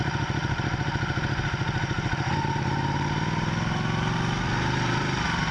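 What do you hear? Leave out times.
Ducati Panigale 899's Superquadro V-twin engine heard from onboard as the bike slows.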